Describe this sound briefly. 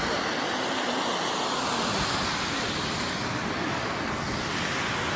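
Strong wind blowing across the microphone.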